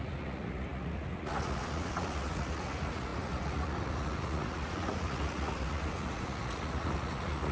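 Street traffic on a wet city street: cars passing over the rain-soaked road, with a steady hiss that grows brighter about a second in.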